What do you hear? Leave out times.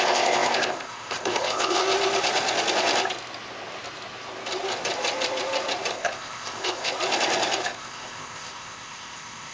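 Janome 3160 sewing machine stitching a blind hem in four short runs, stopping and starting again between them, with a rapid, even patter of needle strokes.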